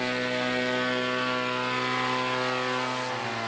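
Paramotor engine and propeller running steadily in flight, a continuous buzzing drone whose pitch dips slightly about three seconds in.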